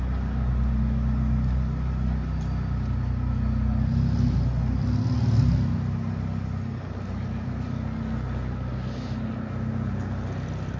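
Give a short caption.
Street traffic.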